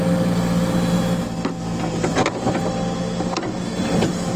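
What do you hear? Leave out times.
Tractor loader backhoe's diesel engine running steadily under the work.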